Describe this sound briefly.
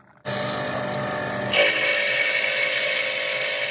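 Metal-cutting band saw blade running through steel angle iron under coolant, a steady high-pitched cutting sound with several held tones.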